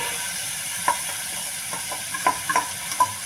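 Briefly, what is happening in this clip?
Onions frying in hot oil with whole spices in a kadai, a steady sizzle that slowly grows quieter, with a metal spoon scraping and knocking against the pan as they are stirred.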